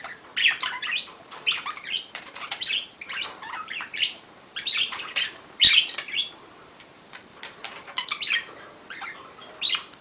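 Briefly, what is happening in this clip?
Pet budgerigars warbling and chirping in a fast, broken chatter of high notes with short pauses between bursts.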